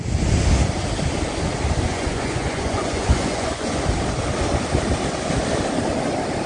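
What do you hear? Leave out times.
Ocean surf breaking and washing up the beach in a steady rush, with wind on the microphone.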